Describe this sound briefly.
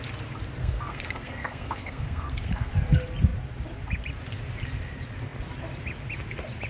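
A group of ducklings peeping, with many short, high peeps scattered throughout and a few louder clusters.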